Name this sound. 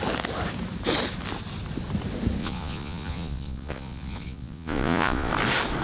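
ice hole water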